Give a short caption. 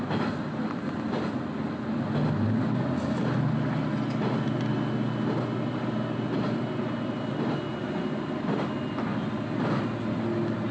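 Diesel railcar heard from inside the passenger cabin while running.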